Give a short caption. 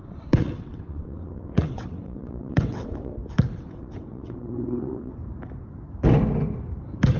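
Basketball bouncing on an outdoor hard court.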